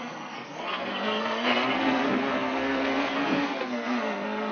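Peugeot 106 Rallye's 1.3-litre four-cylinder engine accelerating hard from a slow corner, its note rising over the first second or so and then holding high, with a brief dip near the end. A steady hiss of wind and road noise sits over it at the wheel-mounted camera.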